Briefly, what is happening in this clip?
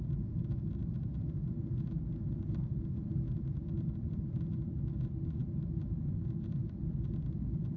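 Cabin noise of a Boeing 777-300ER in flight: the steady low rumble of its GE90-115B engines and the airflow, heard from a window seat inside the passenger cabin, with a steady hum running under it.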